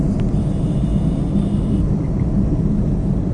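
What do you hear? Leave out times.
A car driving, with a steady low rumble of engine and road noise.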